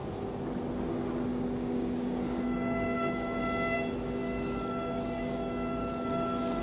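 Automatic tool-change (ATC) CNC wood router running, its high-speed spindle giving a steady whine of several held tones over a rough machine noise as the gantry travels over the sheet.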